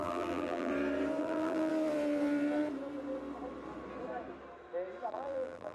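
1000 cc superbike engine at racing revs. Its note holds loud and high for about three seconds, then drops and fades.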